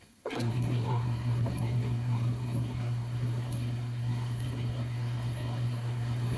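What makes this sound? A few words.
meat grinder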